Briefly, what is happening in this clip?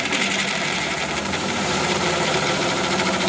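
Electric drill spinning a step drill bit, enlarging a hole in a metal door frame.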